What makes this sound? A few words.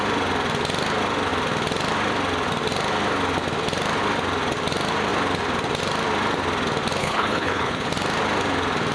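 lawn mower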